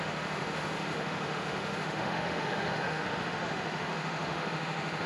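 Wood-Mizer LT40 portable sawmill's engine running steadily at idle, with a slight shift in its low hum about one and a half seconds in.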